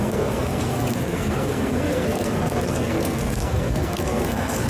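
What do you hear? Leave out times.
Steady rain falling and dripping, with indistinct voices of people in the background and occasional small clicks of drops.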